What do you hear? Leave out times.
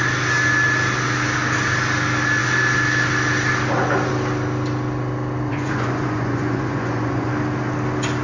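An automatic wire-mesh fence panel welding and bending line running, giving a steady machine hum made of several held tones.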